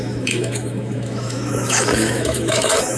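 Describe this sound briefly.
Glass canning jars being handled.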